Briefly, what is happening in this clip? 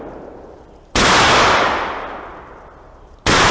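A shotgun firing about ten loud shots in quick groups separated by pauses, each shot trailing off in a long echo, with a few small sharp clicks between the shots.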